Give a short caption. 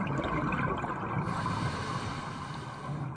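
Scuba regulator breathing recorded underwater.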